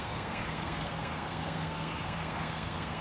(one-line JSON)
{"title": "桃米溪, 埔里鎮桃米里 - In the stream shore", "date": "2016-09-13 21:55:00", "description": "In the stream shore, The frogs chirp\nZoom H2n MS+XY", "latitude": "23.94", "longitude": "120.92", "altitude": "474", "timezone": "Asia/Taipei"}